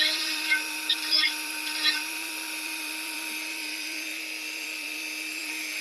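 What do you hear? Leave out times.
High-speed rotary carving tool running with a steady whine.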